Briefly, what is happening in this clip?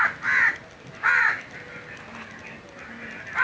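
Crows cawing.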